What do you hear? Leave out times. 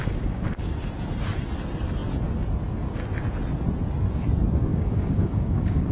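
A large RC model plane's gasoline engine running on the ground, its propeller blast buffeting the microphone so that it comes through mostly as steady, heavy wind noise.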